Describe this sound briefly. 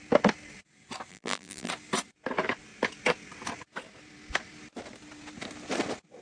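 Kitchen utensils being dropped and set into bamboo drawer organiser trays: a quick run of sharp clacks and clinks of metal and plastic tools against wood.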